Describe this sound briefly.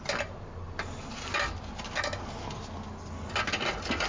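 Metal tongs and hands working in a stainless steel roasting pan while breading bacon with panko crumbs: scattered clinks and knocks of metal on metal.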